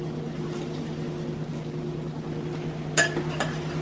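A metal spoon clinks twice in quick succession against a bowl about three seconds in, over a steady low kitchen hum.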